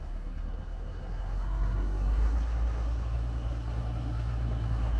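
Diesel engine of a heavy off-road expedition truck running with a low rumble, growing louder about two seconds in and then holding steady.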